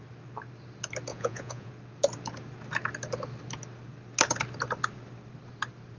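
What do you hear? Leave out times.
Typing on a computer keyboard: faint keystroke clicks in short irregular bursts with brief pauses between, as a command is entered into a terminal.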